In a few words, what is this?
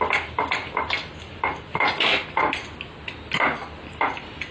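kitchenware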